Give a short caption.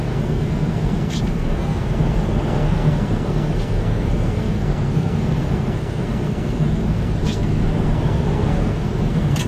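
Freightliner Cascadia semi truck on the move: a steady low rumble of engine and road noise.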